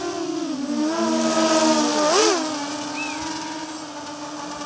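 Lumenier QAV-R racing quadcopter's motors and 5-inch propellers whining, the pitch shifting with throttle, with a quick rise and fall about halfway through, then holding a steady whine as the quad sits on the grass. The pilot hears a droning in it that he suspects comes from crash-worn, unbalanced propellers.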